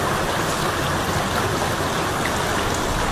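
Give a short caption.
Steady rush of flowing water.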